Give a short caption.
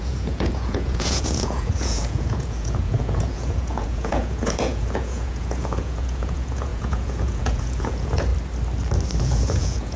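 Two puppies gnawing a yellow chew bone: irregular clicks and scrapes of teeth on the bone throughout.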